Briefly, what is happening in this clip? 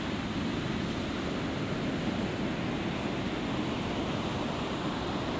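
Heavy ocean swell breaking and surging against the rocks of a headland.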